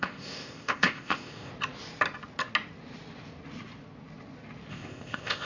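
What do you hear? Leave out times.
Small metal hand tools, a 7 mm open-end wrench and a flat screwdriver, clicking and clinking irregularly against the nuts and metal hub of a variable-pitch propeller as the nuts are tightened.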